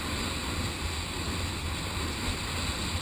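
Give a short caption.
Wind buffeting the action camera's microphone with a steady low rumble, over the rush and hiss of water as a kiteboard skims across the surface.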